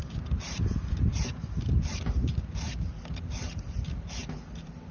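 Round chainsaw file rasping across the cutters of a Stihl chainsaw chain in a bar-mounted file guide, in short repeated strokes about two a second.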